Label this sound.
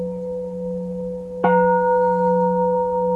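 singing bowl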